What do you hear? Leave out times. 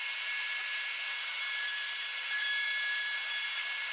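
Router table's motor running steadily with a high-pitched whine, its bearing-guided finger bit trimming and separating parts of 10 mm engineering plastic.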